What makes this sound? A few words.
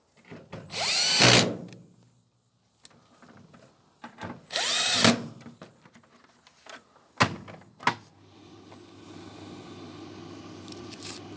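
drill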